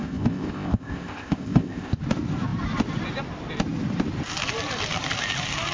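Aerial fireworks in a rapid barrage: repeated sharp bangs and crackles over a low rumble of bursts. About four seconds in, a steady fizzing hiss sets in as a set-piece firework starts to burn.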